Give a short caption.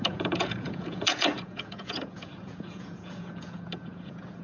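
Steel pipe clamps and wooden boards being handled during an edge-glue-up: scattered metallic clinks and knocks as the clamps are set and the boards shifted.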